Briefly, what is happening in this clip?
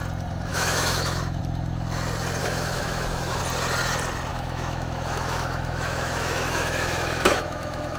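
Radio-controlled Tiger I tank model driving.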